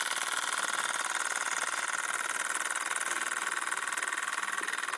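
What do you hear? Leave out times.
Small single-acting, single-cylinder Microcosm M55 steam engine of a spirit-fired model steam launch running steadily under way, a high-pitched mechanical whirr.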